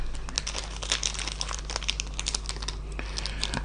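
Packaging crinkling and rustling in the hands as the accessory parts of a model-train set are taken out of their box: loudest in the first moment, then a steady run of light crackles.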